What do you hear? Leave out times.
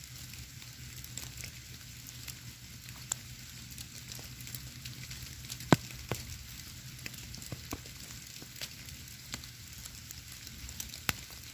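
Falling snow in a woodlot.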